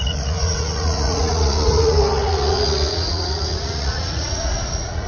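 Electric ducted-fan RC jet taxiing at low throttle after landing, its fan giving a steady whine that sags a little in pitch and rises again near the end.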